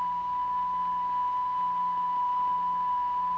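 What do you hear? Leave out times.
A steady, high, pure sine tone from a tone generator, the frequency vibrating the cymatics medium into the standing particle figures.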